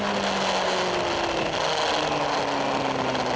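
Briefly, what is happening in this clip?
Suzuki GSX-R750 K5's inline-four engine at speed on track, its pitch climbing in long pulls and falling off several times.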